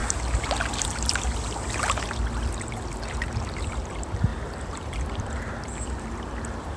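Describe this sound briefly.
Kayak paddle strokes in calm canal water.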